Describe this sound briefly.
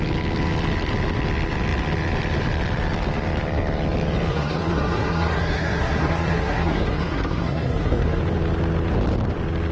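Yamaha NMAX 155 scooter's single-cylinder engine, fitted with a CRP bolt-on aftermarket exhaust, running hard at full throttle as the scooter accelerates on a speed run. Wind noise on the microphone runs underneath.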